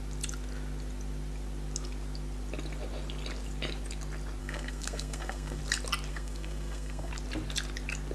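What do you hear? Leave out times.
Close-miked eating sounds of people eating yam fufu and pepper soup with tilapia by hand: wet chewing, lip smacks and finger sucking as scattered small clicks.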